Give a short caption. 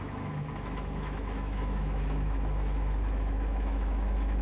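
Four-cylinder diesel engine of a Hamm DV8.42 tandem roller running steadily as the roller drives, a deep low drone.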